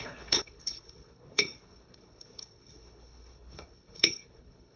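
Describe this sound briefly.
Metal fork and knife clinking on a glass plate while cutting toast.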